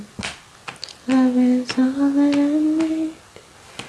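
A woman humming a tune: a short note at the start, then a longer one that steps slightly up in pitch before trailing off. Sharp clicks of tarot cards being shuffled and flicked come through it, the loudest about half a second in.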